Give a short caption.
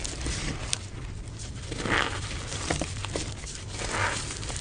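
Reformed gym chalk blocks being crushed and crumbled by hand in loose chalk powder.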